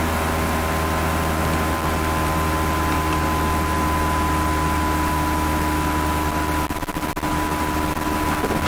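Loud, steady mechanical drone with several pitched tones, like a running motor, dipping slightly in pitch near the end.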